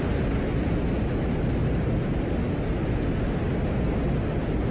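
Audio presented as the Venera 14 lander's microphone recording from the surface of Venus: a steady, dull, deep noise with a hiss above it, unchanging throughout and not clear. The video puts it down first and foremost to wind at the landing site.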